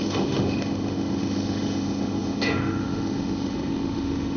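Sliced onions frying quietly in oil in a steel pot: a faint sizzle under a steady low hum, with a light ringing metallic clink about two and a half seconds in.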